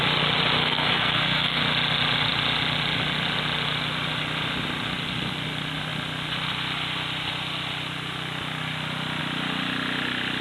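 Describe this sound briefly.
Two-stage snowblower's engine running steadily under load as it clears and throws snow.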